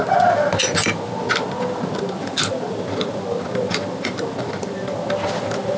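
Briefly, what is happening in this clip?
Scattered light clicks and ticks of tweezers on small plastic parts as the mic connector is worked loose inside a Bluetooth speaker.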